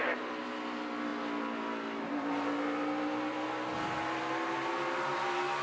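NASCAR Cup stock car's pushrod V8 at racing speed, heard on board the car. The engine note is steady and climbs gently, peaking about halfway through, then eases off slightly.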